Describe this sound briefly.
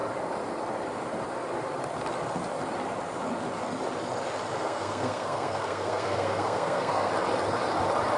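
OO gauge model train running along the track.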